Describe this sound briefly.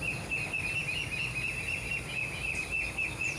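Outdoor ambience.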